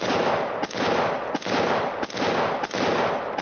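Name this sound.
rifle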